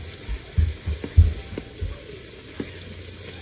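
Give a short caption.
Shrimp in sauce sizzling in a frying pan while a wooden spoon stirs them.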